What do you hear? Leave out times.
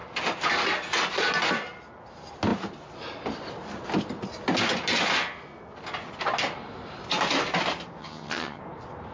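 Lengths of extruded 6063 aluminum scrap clattering and clanking against one another as they are pulled from a pile and handled, in repeated bursts of metallic rattling.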